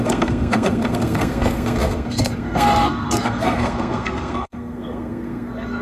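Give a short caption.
Cricut cutting machine running a cut: its carriage motors whir and whine in shifting spurts.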